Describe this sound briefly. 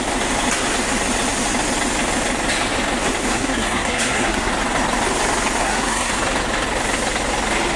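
Old Scania truck's diesel engine running steadily close by, a dense, even mechanical noise.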